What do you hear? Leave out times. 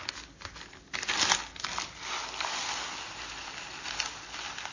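A plastic bag of uncooked rice crinkling as rice is poured from it into a sock.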